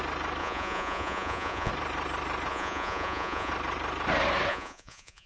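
Tractor engine running steadily with an even low beat, swelling louder about four seconds in, then cutting off about a second later.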